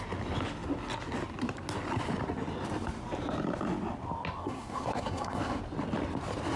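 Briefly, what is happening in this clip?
A sheet of paper being folded and creased by hand close to the microphone.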